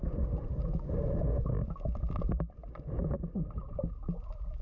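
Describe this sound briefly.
Muffled underwater sound picked up by a submerged camera: a steady low rumble of moving water with irregular knocks and gurgles.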